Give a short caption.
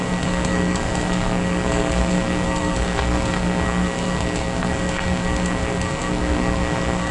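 A steady electrical hum made of many tones.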